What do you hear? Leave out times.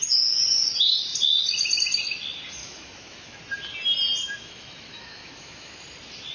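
Rainforest birds calling and chirping in scattered bursts over a steady background hiss.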